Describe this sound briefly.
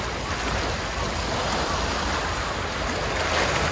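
Outdoor ambience.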